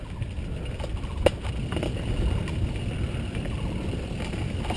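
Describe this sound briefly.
Mountain bike running down a dirt trail: tyre noise over gravel and leaf litter with frequent sharp rattles and knocks from the bike over rough ground.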